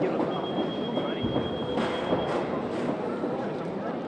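A steady high-pitched tone held for about two seconds, the signal for the start of a round, over the murmur of a crowd in a hall.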